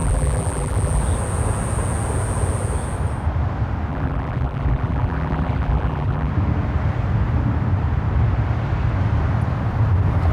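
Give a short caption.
Steady low outdoor rumble.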